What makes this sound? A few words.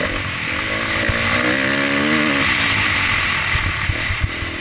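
dirt bike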